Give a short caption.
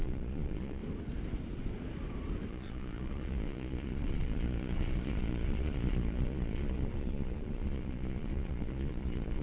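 Wind rushing over the microphone of a selfie-stick camera in paraglider flight.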